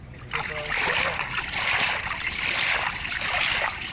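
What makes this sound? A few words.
water splashing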